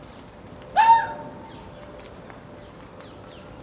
London Borough of Lewisham, Greater London, UK - Foxes, Ice Cream jingles, Jays, Planes and Rain
The edge of Hither Green Cemetery. Rainy South London evening.